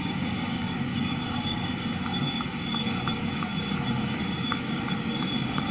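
Diesel locomotive running steadily as the train pulls away from the platform: an even engine drone with a thin steady whine above it. A few faint clicks are scattered through it.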